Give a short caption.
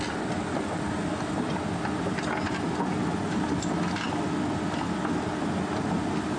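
Komatsu PC200LC-7 excavator's turbo diesel engine running steadily.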